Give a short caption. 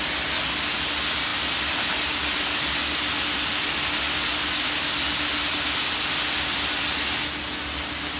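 Steam wands of an Iberital L'Anna two-group espresso machine opened and purging, hissing loudly. There is one long blast, two short bursts.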